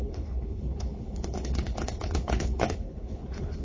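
A quick run of light clicks and taps from hands handling tarot cards, lasting about a second and a half in the middle, over a faint low room hum.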